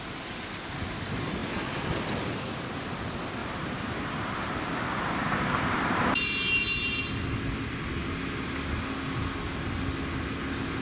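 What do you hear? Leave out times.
Steady outdoor rumble and hiss with no clear single source.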